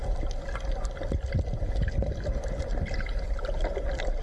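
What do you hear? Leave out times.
Water heard underwater around a netted school of trevally: a dense, muffled rumble with a steady hum running through it and frequent short knocks and clicks.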